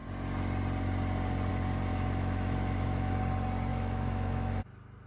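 Engine of a small vehicle running steadily while towing a loaded utility trailer, cutting off suddenly near the end.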